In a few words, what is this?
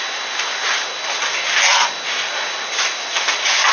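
handling noise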